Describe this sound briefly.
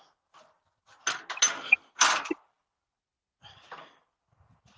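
Metal clunks and rattles from a shipping container's door locking bar and lock handle being worked by hand, in a few separate bursts.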